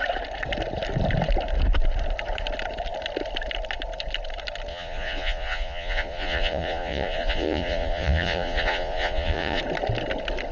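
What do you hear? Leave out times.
Underwater sound from a submerged camera: muffled swishing and gurgling of moving water, with irregular low thumps and occasional sharp clicks from the water and the swimmer's strokes.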